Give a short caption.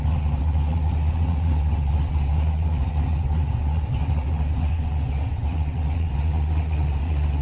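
The 1969 Chevrolet Camaro's 383 stroker V8 idling steadily, a deep, even engine note with no revving.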